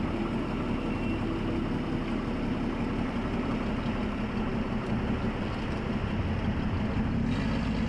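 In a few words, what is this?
car engine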